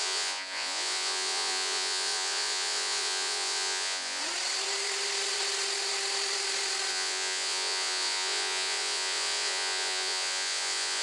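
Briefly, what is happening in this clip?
Chainsaw running at high revs while carving a log sculpture. The cutting note is steady and high.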